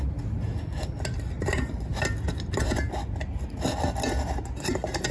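Irregular small metallic clicks and scrapes as a metal ceiling canopy is pushed up over its screw heads and twisted so they slide from the wide end to the narrow end of its keyhole slots.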